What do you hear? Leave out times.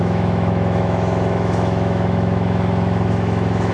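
A Harley-Davidson Road Glide Special's Milwaukee-Eight V-twin engine and exhaust running at street cruising speed, heard from the rider's seat.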